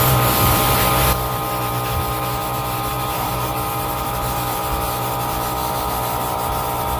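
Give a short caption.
Steady electrical hum throughout.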